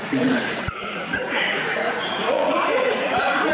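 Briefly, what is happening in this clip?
R/C monster trucks racing across a concrete floor, their motors whining and rising and falling in pitch as they accelerate, with voices of onlookers in the hall.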